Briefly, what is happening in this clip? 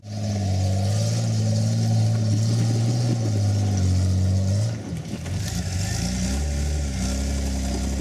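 Jeep Wrangler engines running and revving under load as they crawl up rock ledges, the pitch rising and falling with the throttle.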